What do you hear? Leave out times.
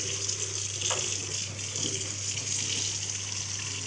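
Tap water running into a sink and splashing over a dead chicken as it is rubbed clean by hand.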